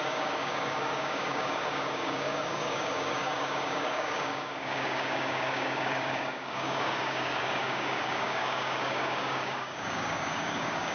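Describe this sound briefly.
Fire truck engines running steadily at a fire scene.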